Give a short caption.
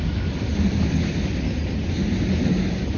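Freight wagons of a long train rolling past close by, a steady rumble of steel wheels on the rails.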